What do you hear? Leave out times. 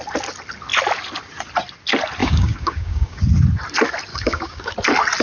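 Scattered light knocks and clicks of gear being handled aboard a small open fishing boat.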